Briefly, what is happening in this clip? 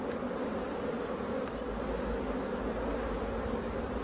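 Steady hum of many honeybees buzzing over an open Langstroth hive as its frames are worked through. It is the sound of a strong, populous colony.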